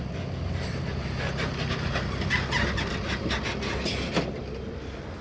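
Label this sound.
vehicle engine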